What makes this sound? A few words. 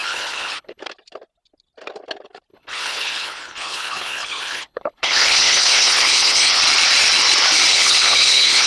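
power tools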